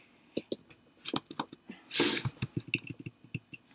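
Soft, irregular clicks of typing and clicking on a computer keyboard and mouse, with one short breathy hiss about two seconds in.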